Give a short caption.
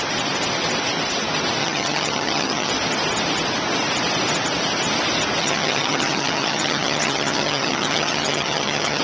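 Ocean surf heard from high above the beach, blended into one steady, even wash with no single wave breaks standing out.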